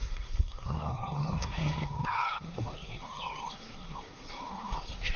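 An African elephant's low, pitched rumble, the call known as its purr, about half a second in and lasting about a second and a half. Birds chirp after it, and a brief rush of noise comes at the very end.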